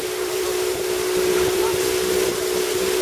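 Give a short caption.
A riverboat's motor running steadily, a droning hum that grows gradually louder, with wind buffeting the microphone.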